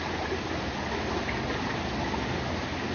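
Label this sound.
ambient noise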